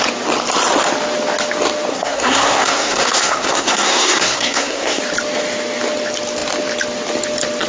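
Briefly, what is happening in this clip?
Close-miked eating of tortilla chips.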